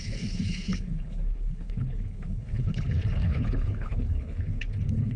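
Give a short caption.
Scuba diver breathing through a regulator underwater.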